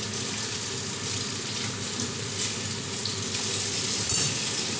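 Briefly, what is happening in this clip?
Food frying in a pan with a steady sizzle, broken by four sharp clinks of a utensil on the pan.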